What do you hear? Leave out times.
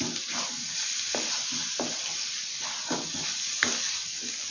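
A spatula stirring and scraping a thick pineapple, coconut and semolina mixture in a kadai, with frequent soft knocks against the pan over a steady sizzle. The mixture is being cooked down until it comes away from the sides of the pan.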